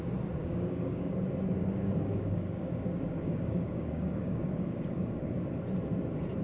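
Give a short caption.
Steady road noise heard from inside a moving car: a low engine and tyre rumble at cruising speed.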